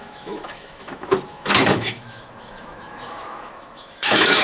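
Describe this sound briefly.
Knocks and clunks from parts being worked loose on top of a stripped-down front-loading washing machine.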